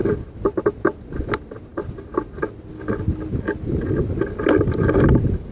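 Irregular taps, clicks and scrabbling of a great tit and a female house sparrow hopping and pecking at seed on a wooden feeder tray close to the microphone, with a louder cluster of knocks about four and a half seconds in.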